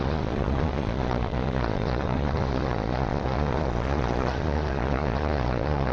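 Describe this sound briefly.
Steady wind rushing over the microphone of a motorcycle rider at speed, with the bike's engine running underneath as a steady low hum.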